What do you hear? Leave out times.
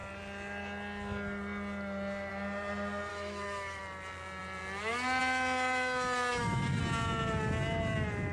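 Radio-controlled model dogfighter plane's tuned engine and propeller running at high revs throughout, its pitch swooping up and down as the plane dives, climbs and passes.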